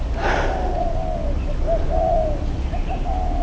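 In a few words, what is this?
breathing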